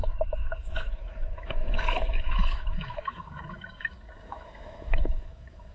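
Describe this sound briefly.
Muffled underwater sound in a river: scattered clicks and knocks over a faint steady hum.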